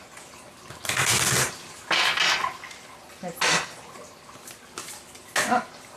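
A deck of oracle cards being shuffled by hand: four short shuffling bursts, the loudest about a second in.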